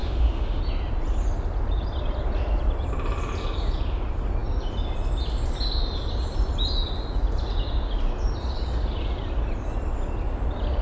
Keyenbempt - squirrel
mixpre3 + Lom Uzi's